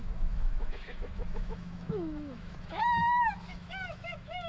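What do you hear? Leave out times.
Young children's voices talking and calling out, high-pitched.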